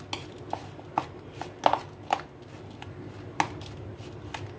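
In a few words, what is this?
spoon and bowl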